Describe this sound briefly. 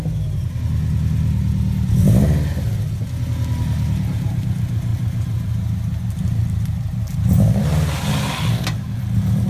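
2005 Subaru WRX turbocharged flat-four through an aftermarket uppipe, Invidia downpipe and Blitz Nur Spec R cat-back exhaust.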